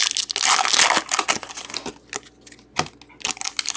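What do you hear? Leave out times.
Foil trading-card pack wrappers crinkling and tearing, and glossy chrome cards being slid and thumbed through in the hands.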